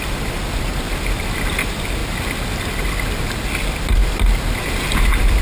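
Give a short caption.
Kayak moving on river water: a faint, steady wash of water and paddling around the hull.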